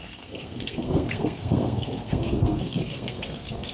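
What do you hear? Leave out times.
Rain falling steadily with a constant hiss of drops, while thunder rumbles low underneath.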